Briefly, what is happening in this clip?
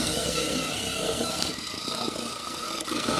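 Small electric RC motor and gearbox of a brick-built tracked toy robot whining while its tracks grind across a wooden tabletop. The sound dips briefly a few times as it is steered.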